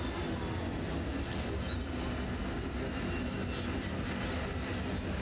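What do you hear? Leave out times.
Loud, steady, low rumbling noise that runs on without a break.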